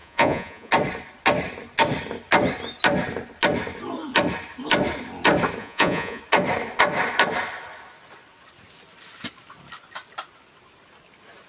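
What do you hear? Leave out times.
Claw hammer driving nails into the timber rafters of a small roof frame.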